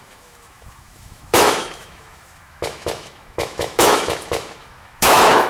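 9mm pistol firing 124-grain +P hollow points at close range: a series of about half a dozen sharp reports of varying loudness, the loudest and longest a little over four and a half seconds in.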